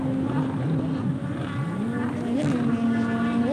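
Engines of several racing jet skis running at once, their pitch holding steady and gliding up and down as they speed up and slow. One rises about one and a half seconds in and drops back near the end.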